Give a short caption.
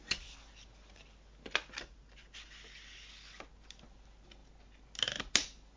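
CD packaging and its paper booklet being handled: scattered sharp clicks and taps of paper and plastic.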